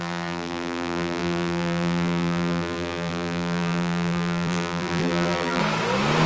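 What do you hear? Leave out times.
Honda Civic Type R's 2.0-litre turbocharged four-cylinder idling through its quad exhaust.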